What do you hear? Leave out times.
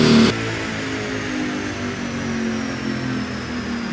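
Lexus GS F's 5.0-litre V8 making a fourth-gear pull on a chassis dyno through an aftermarket catback exhaust, with a deep tone. The revs climb slowly.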